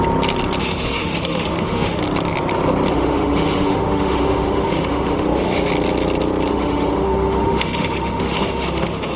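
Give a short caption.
Go-kart's small engine running steadily while the kart drives a lap, its hum held fairly even throughout.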